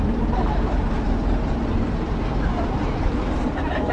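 Steady low rumble and hum of a truck engine running close by, mixed with the voices of passing pedestrians.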